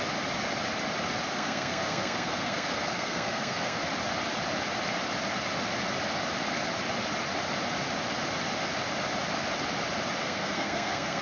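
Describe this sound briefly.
Spring-fed stream running down a hillside over small cascades: a steady, even rush of water.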